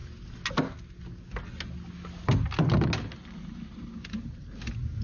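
Knocks and clatter of gear against a plastic boat's hull as a fisherman moves about in it, the loudest cluster about two seconds in, over a steady low hum.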